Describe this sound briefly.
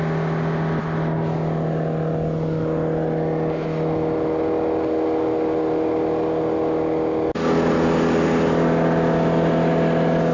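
Van's RV-7A single-engine piston airplane in cruise: a steady engine and propeller drone with wind noise.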